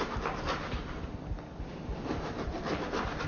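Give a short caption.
A knife sawing through a loaf of French bread on a cutting board, the blade rasping through the crust.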